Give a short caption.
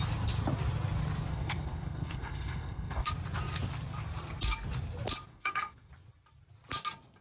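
Hand hammer striking a red-hot steel bar on a steel anvil, about two dozen ringing strikes in irregular pairs and threes with pauses between.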